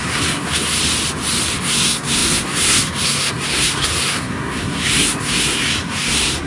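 Hands rubbing back and forth over a large sheet of paper, a faint run of short dry swishing strokes, about two a second, that stops shortly before the end.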